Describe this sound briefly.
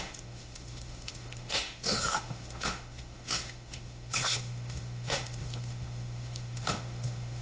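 Metal spoon clinking and scraping against a stainless steel saucepan while stirring a thick vegetable sauce.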